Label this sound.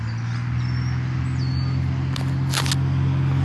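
airplane engine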